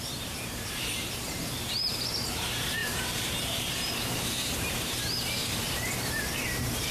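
Birds calling over a steady background hum and hiss. A high, rising-and-falling chirp comes about every three seconds, with fainter short calls lower down.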